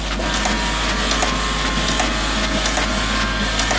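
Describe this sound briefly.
HP Photosmart C4485 inkjet printer printing a page.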